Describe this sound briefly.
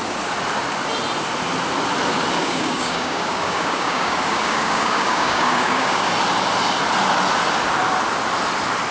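City road traffic: a steady wash of cars and buses passing, swelling louder as nearer vehicles go by.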